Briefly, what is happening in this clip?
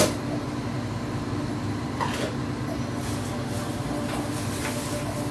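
A steady mechanical hum.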